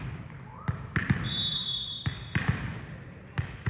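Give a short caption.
A volleyball bounced on a gym floor, a string of sharp, irregular thuds with a short echo after each, about nine in all.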